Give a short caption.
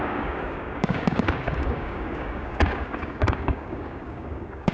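Aerial fireworks shells bursting in quick succession.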